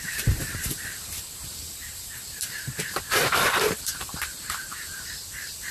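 A few light knocks as an acrylic quilting ruler is set down on a cutting mat, then, about three and a half seconds in, the short rasping swish of a rotary cutter rolling through layered cotton strip-set fabric along the ruler's edge.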